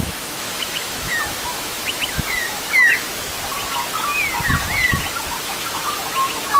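Small birds chirping in short scattered calls over a faint outdoor background, with a few low thumps; a louder whistled note starts near the end.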